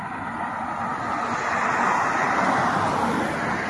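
A road vehicle passing by, its tyre and engine noise swelling to a peak about two seconds in and then fading away.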